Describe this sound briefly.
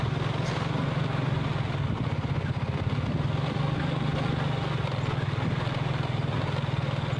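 Vehicle engine running steadily at road speed, a constant low hum under rough road and wind noise.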